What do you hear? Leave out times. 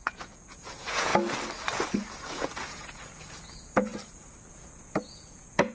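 Traditional Sarawak parang chopping into wood.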